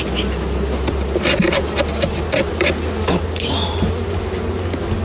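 Honeybees buzzing steadily around an open hive, with a few sharp clicks and knocks in the middle of the stretch.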